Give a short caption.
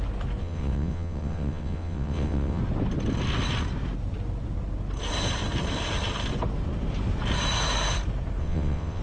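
Sailboat sheet winch ratcheting in four short bursts as lines are hauled during a sail change, over a steady rush of wind on the microphone.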